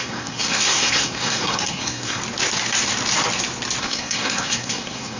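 Several short bursts of crinkling and rustling from handling, the strongest about half a second in.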